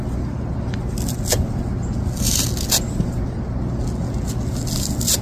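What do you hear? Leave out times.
Fluffy fur being pulled and torn off a small plush toy by hand.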